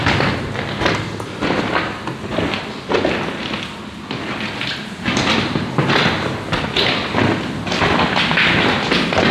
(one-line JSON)
{"title": "Ulflingen, Luxemburg - Walk out of the tunnel", "date": "2012-08-07 15:06:00", "description": "Der Klang von Schritten auf nassem und steinigem Untergrund beim Verlassen des Tunnels.\nThe sound of steps on wet and stony grounds while walking out of the tunnel.", "latitude": "50.16", "longitude": "6.04", "altitude": "541", "timezone": "Europe/Luxembourg"}